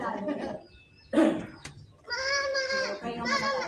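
Voices at a swimming pool, then a short sharp sound, then a young child's long high-pitched, wavering cry from about halfway through, bleat-like in its quaver.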